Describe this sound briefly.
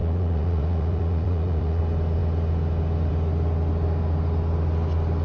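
Kubota SVL95-2s compact track loader's diesel engine running steadily at a constant speed, a low even drone heard from inside the cab.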